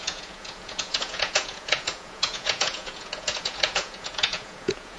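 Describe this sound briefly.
Typing on a computer keyboard: a quick, irregular run of key clicks as a sentence is typed out.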